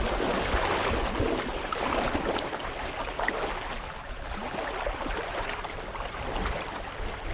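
Water splashing and sloshing close to the microphone, irregular and continuous, with wind rumbling on the microphone underneath.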